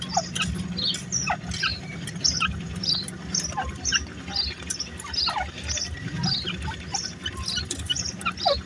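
Grey francolins giving soft, high chirping calls, about two a second, with a few short notes that slide downward now and then.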